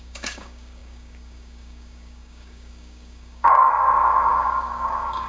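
A couple of light clicks from the Kenwood TS-940S transceiver's front-panel power switch. About three and a half seconds in, its speaker comes on suddenly with loud, steady receiver static carrying a steady whistle, as the radio powers up from its new supply.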